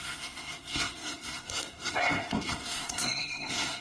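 Hands working bread dough on a floured surface, a steady rubbing with a few soft thuds. A short high-pitched cry comes about two seconds in, and a brief high steady tone a little after three seconds.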